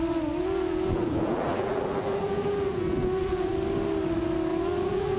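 ZMR250 V2 mini quadcopter's brushless motors and propellers whining in flight, the pitch wavering as the throttle changes, heard from the camera carried on the quad. About a second in, a rushing noise joins for about a second as the pitch steps up slightly.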